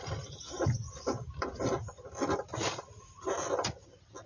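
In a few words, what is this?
screwdriver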